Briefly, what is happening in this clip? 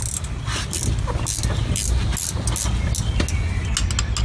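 Ratcheting wrench clicking in short, uneven runs as a 14 mm axle-to-differential flange bolt is backed off, over a low steady hum.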